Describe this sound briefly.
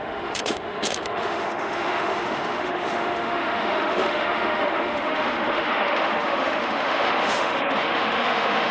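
An aircraft passing overhead.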